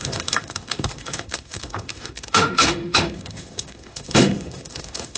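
Small sticks of firewood clattering and knocking against the cast-iron firebox of an antique wood cookstove as they are pushed in through the stovetop opening. There is a fast run of light clicks and several louder knocks, some with a short metallic ring, the loudest about two and a half to three seconds in and again about four and a half seconds in.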